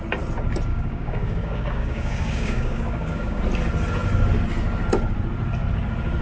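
Wind buffeting the microphone and the sea rushing past a sailing trimaran under way, a steady low rumble with a few light clicks over it.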